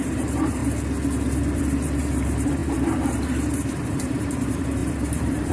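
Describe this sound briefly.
A steady low background hum, with a few soft knife taps on a wooden cutting board as a cooked steak is sliced.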